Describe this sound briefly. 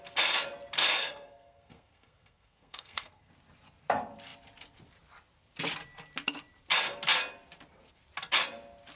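Metal clanking and ratcheting from a portable band sawmill's hand-set log clamps and dogs as the log is secured, with no engine running.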